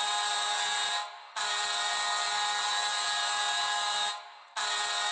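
Chicago Blackhawks arena goal horn blasting in long, loud, steady blasts of one deep pitch. It cuts out briefly about half a second in and again past the middle, so three blasts are heard.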